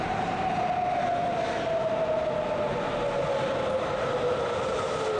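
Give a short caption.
Sapporo subway 5000 series rubber-tyred train pulling into the station and slowing. Its motors give a whine that falls steadily in pitch through the braking, over the continuous rumble of the cars rolling past.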